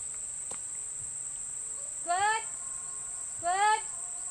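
Steady, high-pitched drone of insects calling. Twice, about a second and a half apart, a short call rises in pitch over it.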